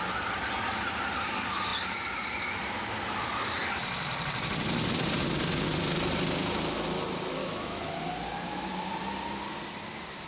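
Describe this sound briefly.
Go-kart engines running on a track, their pitch rising and falling as the karts speed up and brake.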